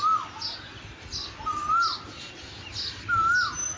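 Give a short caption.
Asian koel calling.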